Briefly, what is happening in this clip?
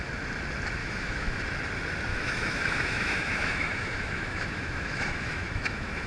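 Rushing river water around an inflatable raft drifting through riffles: a steady hiss, with a few small clicks scattered through.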